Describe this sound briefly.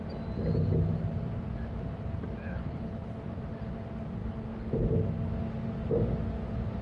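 Machinery of the self-unloading lake freighter Algoma Transport running alongside the wharf: a steady low rumble with a constant hum.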